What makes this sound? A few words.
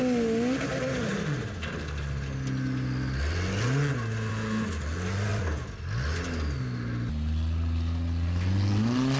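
race car engine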